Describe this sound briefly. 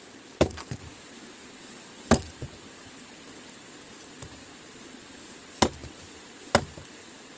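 Wood being chopped or struck by hand: about eight sharp blows at uneven intervals.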